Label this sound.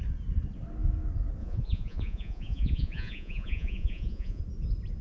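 bird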